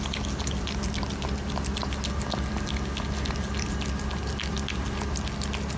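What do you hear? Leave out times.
A small Pomeranian–Chihuahua mix dog gnawing and chewing a stick treat held in a person's fingers: faint, irregular clicks of teeth on the chew, a few of them sharper.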